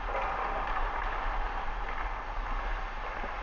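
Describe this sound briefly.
Ice hockey practice sounds: a steady hiss of skate blades scraping over the ice.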